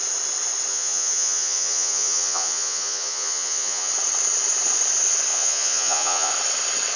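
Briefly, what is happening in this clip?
Wilesco D14 model steam engine running.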